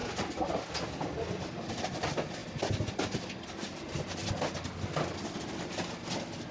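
Five sharp clicks and knocks in an irregular run through the middle seconds, over a steady background noise: a steel tape measure and a metal floor outlet box being handled.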